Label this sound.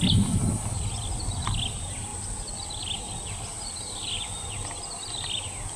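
fishing cast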